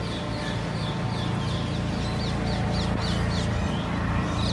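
Birds calling in a quick series of short, falling chirps, more of them toward the end, over a steady low outdoor hum; a single sharp click about three seconds in.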